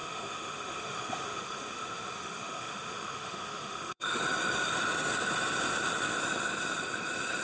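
Camp stove's gas burner, boosted by a gas fitter to about 30,000 BTU, running at full flame under a large pot of water: a steady hiss with a faint whistle in it. It breaks off for an instant about three and a half seconds in and comes back louder.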